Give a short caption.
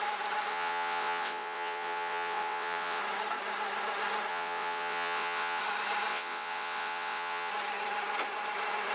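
Homemade horizontal hydraulic log splitter running under load with a steady whine as its wedge is forced lengthwise through a long beech log. A few brief cracks or knocks come through the whine.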